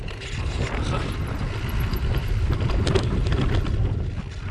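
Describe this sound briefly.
Mountain bike coasting and bouncing down a rough dirt-and-gravel singletrack: wind buffeting the camera microphone, tyres on loose stones and the bike rattling, with scattered sharp knocks over bumps.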